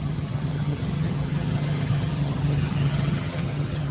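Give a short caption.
A motor vehicle's engine running as a steady low rumble.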